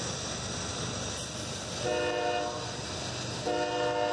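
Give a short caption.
Diesel freight locomotives' air horn sounding at a grade crossing: a short blast.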